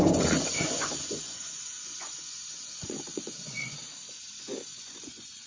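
Rattlesnake rattling its tail: a steady dry buzz, loudest at first and then settling lower. It is the snake's defensive warning, a sign that it is agitated. A bump sounds right at the start.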